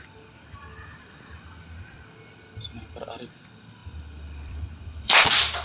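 Crickets chirping steadily, then about five seconds in a single sharp air rifle shot, which squarely hits the pigeon it was aimed at.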